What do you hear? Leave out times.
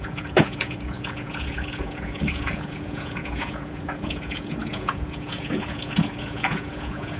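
Pineapple jam simmering and thickening in a nonstick pan as its water cooks down, bubbling with scattered soft pops, and a spatula stirring and scraping the pan now and then.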